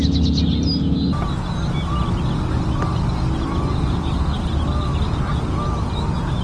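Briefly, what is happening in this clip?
Birds calling over a steady low hum.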